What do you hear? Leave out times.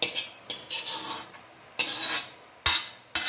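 Metal ladle scraping and knocking against a wok as a coconut-milk stew is tipped and scraped out into a bowl: a run of sharp clinks and short scrapes.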